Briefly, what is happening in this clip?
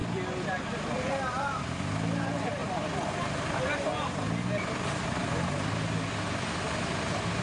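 An off-road competition 4x4's engine runs steadily.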